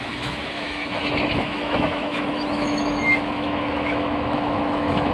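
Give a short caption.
Ebusco battery-electric bus heard close alongside.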